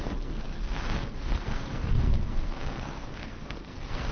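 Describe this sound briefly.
Sponges rubbed and squeezed right against the microphone: rustling, scratchy noise that swells and fades in waves, with low rumbling thumps from the handling.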